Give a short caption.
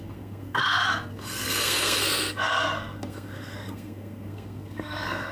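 A woman breathing hard through her mouth in a handful of gasps and long breaths out.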